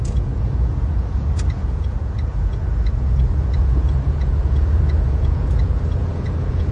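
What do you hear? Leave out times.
Car interior road noise and a low engine hum while driving on a highway.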